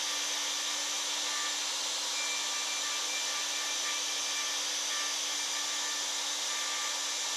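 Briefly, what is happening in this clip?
CNC router spindle running at high speed while a 1/8-inch round nose bit carves into an oak board: a loud, steady whine and hiss of the motor and cutting, without letup.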